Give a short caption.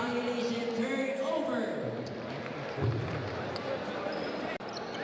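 Indoor basketball game: a ball bouncing on the hardwood, a few short high squeaks and shouting voices echoing in a large gym.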